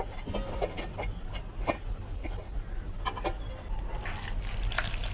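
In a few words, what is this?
pouring water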